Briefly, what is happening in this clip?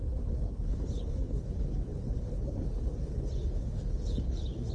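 Steady low rumble of outdoor ambience on an open tennis court between points, with a few faint light knocks.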